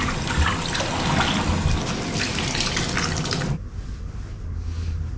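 Hot water running strongly from a tap and splashing, shut off suddenly about three and a half seconds in.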